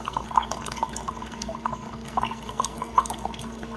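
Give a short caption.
Keurig single-serve coffee maker dispensing a thin stream of water into a ceramic mug, trickling and dripping irregularly, over a steady low hum. This is the fresh-water flush stage of the descaling cycle.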